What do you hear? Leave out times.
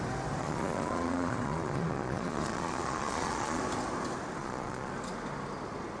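Cars pulling away and driving over a railway level crossing as the barriers rise.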